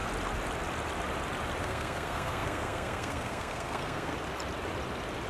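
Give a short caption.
Steady rushing of a mountain river.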